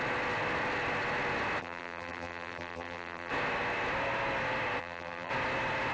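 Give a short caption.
Quadcopter's four DT750 brushless motors spinning 11x4.7 propellers in flight, heard up close from a camera mounted on the frame: a loud, steady buzzing whine whose pitch wavers slightly as the throttle shifts.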